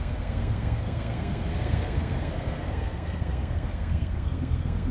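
City bus engine running with a steady low rumble, heard from inside the cabin, under an even hiss of rain and floodwater around the bus. The hiss swells briefly about one and a half seconds in.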